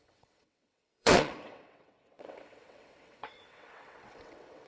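A single rifle shot from a scoped bolt-action rifle about a second in. About two seconds later comes a short, high ring: the bullet striking a small steel gong target 550 yards away.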